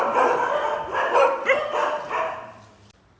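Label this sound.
dog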